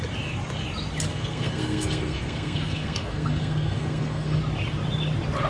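Outdoor rural ambience: chickens clucking and small birds chirping over a steady low hum. A few sharp clicks come from a person eating crab by hand.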